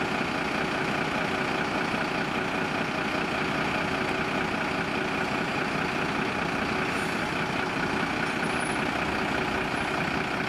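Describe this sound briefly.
Mercedes-Benz fire engine's diesel engine running as it pulls away, revving higher and higher before dropping back as it shifts.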